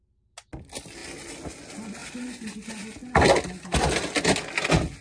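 After a brief silence, rustling, scraping and knocking start as someone cleans out the cabinet under a kitchen sink. A cluster of louder scrapes comes about three and a half to five seconds in.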